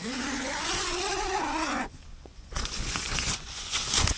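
Tent door zip pulled open in one long rasp of about two seconds that rises and then falls in pitch, followed by rustling and sharp knocks of someone moving out through the doorway.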